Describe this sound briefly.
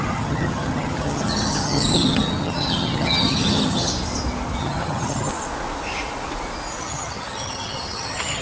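Wild birds chirping and calling in short, scattered notes over a steady outdoor hiss.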